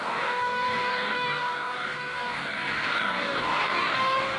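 Fire engine siren wailing, its pitch climbing slowly, over the noise of the truck's engine.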